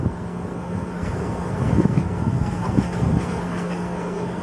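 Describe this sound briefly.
A steady low mechanical hum runs through.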